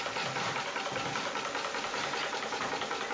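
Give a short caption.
Small water-cooled DMF Stirling hot-air engine running steadily, its crank and linkage giving a rapid, even mechanical ticking.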